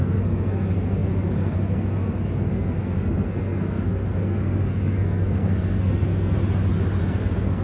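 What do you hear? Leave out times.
Heavy diesel truck engine idling: a steady low drone with an even hum.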